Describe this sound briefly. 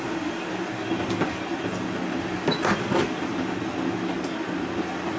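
Steady hum from running repair-bench equipment.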